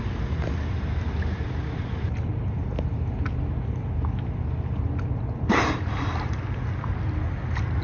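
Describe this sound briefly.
A dolphin surfacing and exhaling through its blowhole.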